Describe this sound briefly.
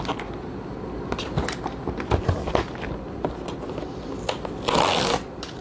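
Cardboard packaging and paper wrapping being handled and unwrapped: paper crinkling and rustling in several spells, with cardboard tapping and knocking in between.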